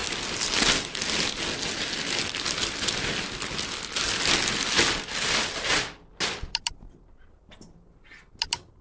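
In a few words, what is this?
plastic bag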